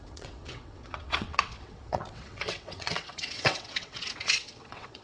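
Plastic soda bottle crackling and knocking as it is handled and flipped, a string of sharp clicks and knocks over a few seconds.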